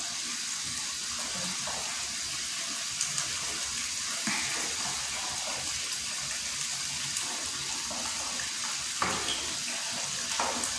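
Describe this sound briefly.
Beef pieces sizzling in a frying pan with a steady hiss.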